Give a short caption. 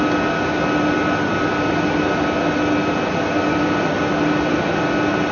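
Steady mechanical drone with a few constant whining tones over an even rushing noise, like a large fan or blower running.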